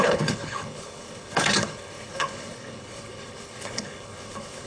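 Fuel injectors on their rail knocking and clicking against the intake manifold as they are guided into their ports. There are two short clusters of clatter, at the start and about one and a half seconds in, then a few faint ticks.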